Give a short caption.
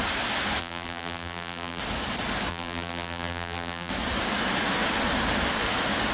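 Heavy rain pouring steadily on a corrugated metal roof and the ground around it in a strong storm, a loud, even rush that swells a little now and then.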